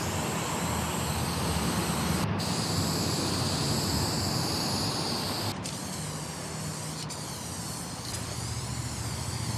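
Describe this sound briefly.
Aerosol spray paint cans hissing in long sprays broken by brief pauses.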